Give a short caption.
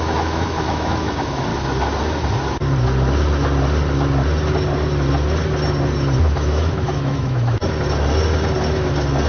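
An engine running steadily with a low rumble.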